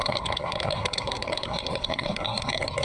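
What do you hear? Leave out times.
Honda ATV engine running steadily as the quad rides over a rough dirt track, heard from an on-board camera, with frequent knocks and rattles.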